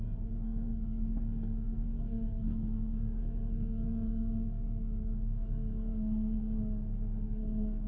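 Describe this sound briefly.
Saab B205R 2.0-litre four-cylinder turbo engine idling, heard from inside the cabin, with a steady hum on top of the low rumble, which the owner suspects comes from a failing power steering pump.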